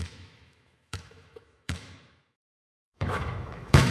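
A basketball bouncing three times on a hardwood floor, each bounce sharp with a short ringing tail. After a pause, a denser sound starts about three seconds in and ends in a loud hit near the end.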